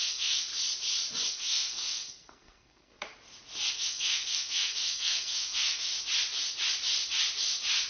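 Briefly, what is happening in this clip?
Long-handled stiff grout brush scrubbing the grout lines of a ceramic tile floor in quick, even back-and-forth strokes, in four bouts with short pauses; the last two bouts are the loudest. A few light knocks and clicks fall in the pauses.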